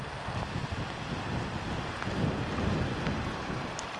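Wind buffeting the microphone: an uneven, gusting low rumble over a steady hiss.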